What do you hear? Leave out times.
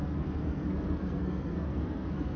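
Steady low drone of the car ferry Nanashima's diesel engines as she motors slowly into harbour: a hum made of several steady low tones over a rumble.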